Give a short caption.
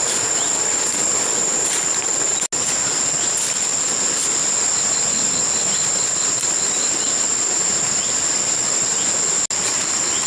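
Steady, high-pitched chorus of forest insects, a continuous shrill trill that breaks off for a moment a few times, with a few faint clicks over it.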